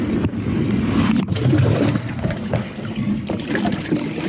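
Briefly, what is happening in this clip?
Water sloshing and splashing in a bass boat's livewell as bass are handled in it, in irregular bursts.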